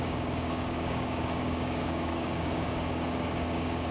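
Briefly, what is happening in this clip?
Piper Turbo Arrow's turbocharged six-cylinder engine and propeller droning steadily as heard inside the cockpit in flight, on the approach.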